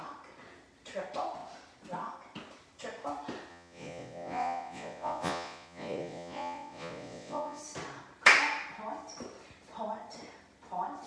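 A woman calling out line-dance steps, with cowboy boots tapping on a tile floor and one loud, sharp clap about eight seconds in.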